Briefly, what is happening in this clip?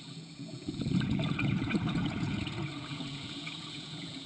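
Scuba diver breathing through a regulator underwater.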